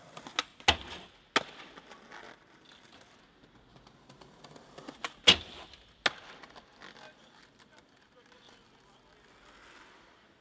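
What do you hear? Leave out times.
Skateboard sounds: sharp clacks of the board popping and landing, with wheels rolling on pavement between them.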